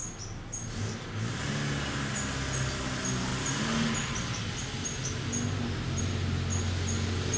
Amasia, Arménie - The small Amasia city soundscape
Sound of the center of Amasia, during a 20 minutes lunch break. Bird singing, old cars passing, some people at work.
Armenia, 12 September